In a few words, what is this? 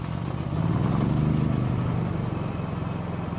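generator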